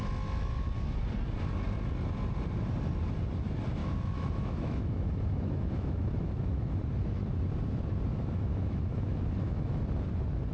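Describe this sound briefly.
BMW G310R's single-cylinder engine running on the move.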